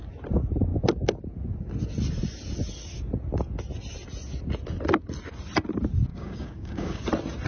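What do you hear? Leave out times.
Hands handling a cardboard box and its packaging: repeated scraping, crackling and rustling with short clicks as flaps and wrapped parts are moved and lifted out.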